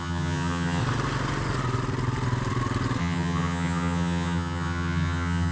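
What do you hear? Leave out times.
ATV engine running hard under load as the four-wheeler pulls through deep mud.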